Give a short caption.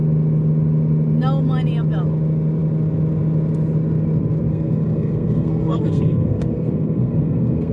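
Car engine running at idle with a steady low hum inside the cabin.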